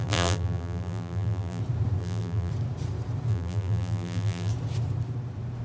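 A chert piece picked up from among other chert spalls on a plastic tarp: one short rustle and scrape about half a second in, then faint handling noises over a steady low hum.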